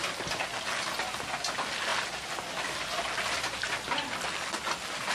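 A hand mixing and squeezing a wet pakora batter of lentil paste, grated pumpkin, ash gourd leaves and sliced onion on a plate: a dense, irregular crackle of small wet clicks.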